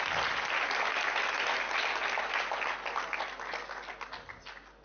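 Audience applauding: many hands clapping together, thinning out and dying away over the last two seconds.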